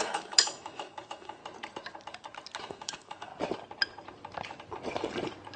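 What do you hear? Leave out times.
Close-miked mukbang eating sounds: chewing soup-soaked rice, with chopsticks and a spoon clicking against a porcelain bowl.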